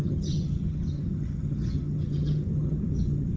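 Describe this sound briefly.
Small birds chirping on and off over a steady low rumble of outdoor background noise.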